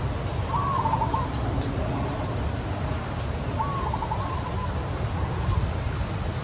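Two short, high animal calls about three seconds apart, each dropping slightly in pitch and then wavering, over a steady low rumble.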